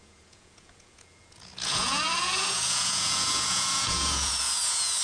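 Power drill with a 1/8-inch bit drilling into a boat's fiberglass deck: quiet at first, then about two seconds in the motor spins up and runs steadily and loudly to the end, with a short low rumble about four seconds in.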